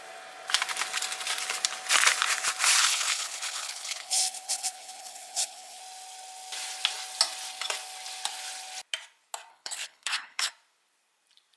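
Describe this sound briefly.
Bacon, broccoli and tofu sizzling in a frying pan while a wooden spoon stirs and scrapes, over the steady thin whine of an induction hob.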